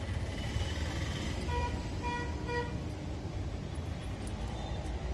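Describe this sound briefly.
Street traffic running steadily.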